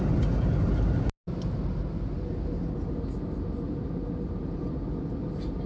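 Jet airliner cabin noise in flight: a steady low rushing noise with a faint steady hum. It cuts out for an instant about one and a half seconds in and returns a little quieter.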